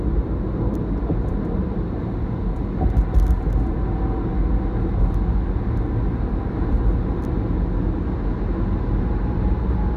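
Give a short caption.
Car cabin road noise at freeway speed: a steady low rumble of tyres and engine, with a faint thin whine and a few short sharp knocks or clicks here and there.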